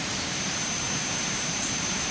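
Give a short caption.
Steady outdoor background hiss with a thin, very high continuous trill over it that breaks off briefly a few times, and faint ticks just above it.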